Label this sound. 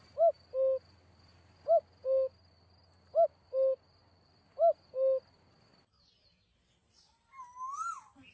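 cuckoo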